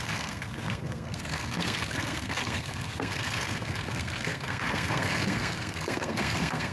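Clear plastic bag rustling and crinkling as it is pulled back from a welding machine in its cardboard box, with scattered sharp crackles.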